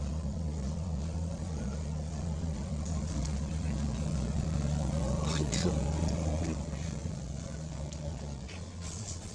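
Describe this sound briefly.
A motor vehicle's engine idling steadily as a low hum.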